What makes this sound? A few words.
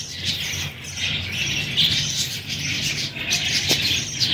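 birds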